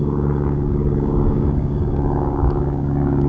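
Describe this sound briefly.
A 1942 de Havilland Tiger Moth's four-cylinder Gipsy Major engine running steadily as the biplane flies past.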